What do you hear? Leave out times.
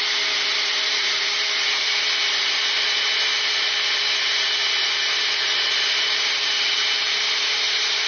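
Belt grinder running steadily while a steel push-dagger blade, clamped in a bevel jig, is ground against the belt: a continuous machine whine under a loud hiss of steel on abrasive.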